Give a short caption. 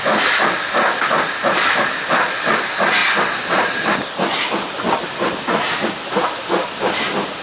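Steam locomotive working a train, heard from an open carriage window.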